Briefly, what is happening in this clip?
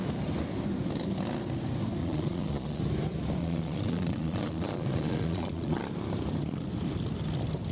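A procession of heavy touring motorcycles running past at parade pace, a steady engine drone with individual bikes swelling and fading as they pass.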